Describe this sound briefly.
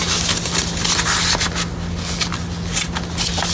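Paper rustling and crinkling in quick, irregular strokes as an envelope, a small booklet and the tea-stained pages of a handmade junk journal are handled and turned, over a faint steady low hum.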